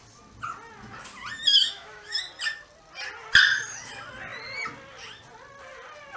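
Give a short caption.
Newborn dachshund puppy crying with short, high squeaks and whimpers, over and over, while it is rubbed in a towel, with a few louder cries standing out.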